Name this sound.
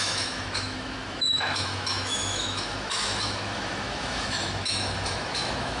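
gym machine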